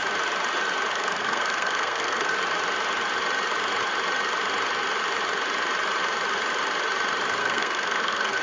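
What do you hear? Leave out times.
Cine film projector running.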